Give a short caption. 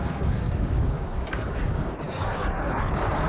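Spinning reel's drag giving line to a hooked tarpon.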